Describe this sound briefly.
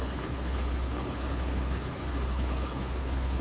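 Sightseeing boat under way on a lake.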